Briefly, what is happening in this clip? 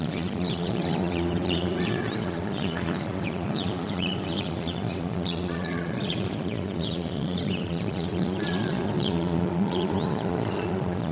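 Large flock of birds calling en masse: a dense chorus of many overlapping chirps and squawks over a steady low rumble.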